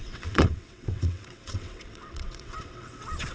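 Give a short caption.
Knocks and thumps from an angler moving and casting on a bass boat's deck, with honking bird calls among them.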